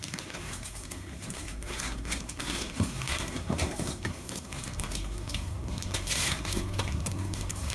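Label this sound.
plastic bag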